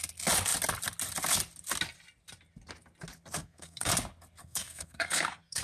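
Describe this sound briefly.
Wooden lap siding boards being pried and ripped off a wall with a claw hammer and a flat pry bar: irregular bursts of cracking and splintering wood, with knocks and metal clinks from the tools.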